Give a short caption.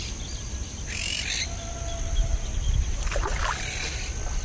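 Scattered short bird chirps and calls over a steady thin high tone.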